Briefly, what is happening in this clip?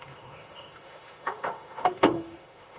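Marsh ambience.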